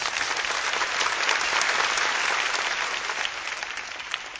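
Live audience applauding in a hall, building to its loudest about one and a half seconds in and then slowly dying away.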